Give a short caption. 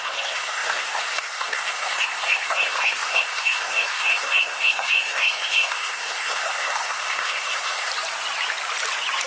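Steady babble of running water.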